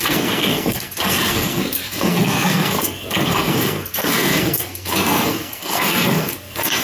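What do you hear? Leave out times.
Cow being hand-milked into a steel bucket.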